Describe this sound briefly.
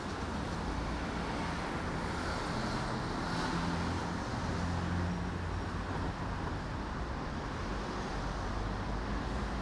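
Road traffic on a city street: a steady low rumble of vehicle engines and tyre noise.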